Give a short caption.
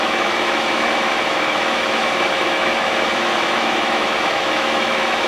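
A steady mechanical whirring hum with a few faint constant tones in it, a machine running in the room.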